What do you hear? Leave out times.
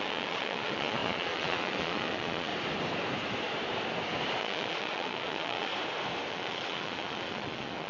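Strong wind buffeting the microphone over a rough sea and surf.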